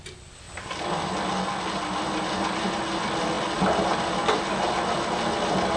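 Bridgeport milling machine spindle starting about half a second in and then running steadily with a thin high whine, turning an annular cutter against a steel plate.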